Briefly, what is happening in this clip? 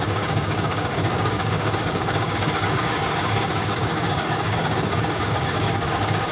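Electric snow-cone ice shaver running steadily, its motor humming while the blade shaves a block of ice down into snow.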